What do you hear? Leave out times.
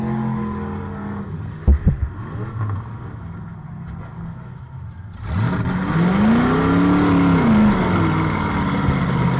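Demolition derby car's swapped-in engine heard from inside the cab.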